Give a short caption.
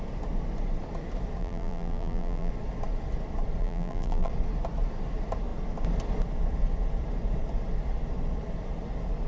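A vehicle driving on a rough dirt road: steady engine and road rumble, with a few small knocks from the track.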